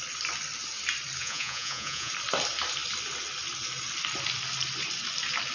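Marinated fish pieces shallow-frying in hot oil in a pan over a medium flame: a steady sizzle with a few small pops.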